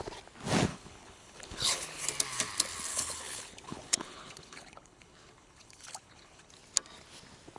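Baitcasting reel and rod being handled during a retrieve and recast from an inflatable raft, with small water sounds around the boat and a few sharp clicks.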